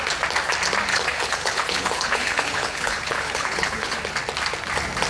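An audience applauding: many hands clapping in a dense, steady patter.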